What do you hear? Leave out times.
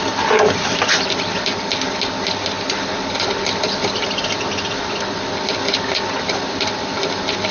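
Kitchen knife chopping garlic cloves on a thin plastic cutting board: irregular sharp taps and clicks, often in quick clusters, over a faint steady hum.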